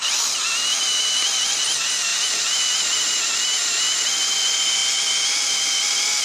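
Cordless drill spinning a power steering pump by its pulley, the drive belt being off, to pump fluid through and flush the steering lines. A steady high whine with a hiss, which steps up in speed and loudness under half a second in and then holds.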